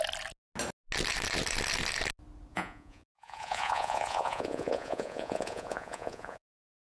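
Coffee concentrate poured into a stainless-steel cocktail shaker, then a loud burst of about a second of the shaker being shaken, a short clink, and the shaken espresso martini strained through a bar strainer into a glass martini coupe, a steady liquid pour for about three seconds.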